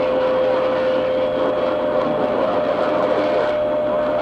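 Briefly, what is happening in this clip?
CB channel 6 (27.025 MHz) AM reception through a shortwave receiver's speaker.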